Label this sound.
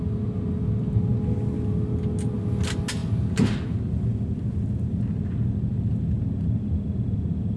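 rifle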